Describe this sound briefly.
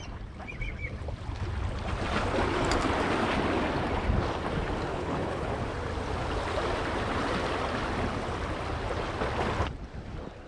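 Steady rushing of wind and surf at the shore.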